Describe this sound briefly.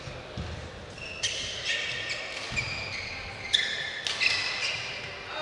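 Echoing sports-hall ambience during badminton play: scattered sharp hits of rackets on shuttlecocks from the courts, mixed with voices around the hall.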